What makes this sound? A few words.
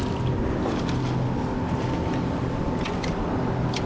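engine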